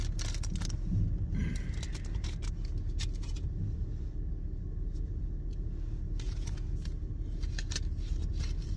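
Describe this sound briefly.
A foil Pokémon card booster pack being torn open and crinkled by hand.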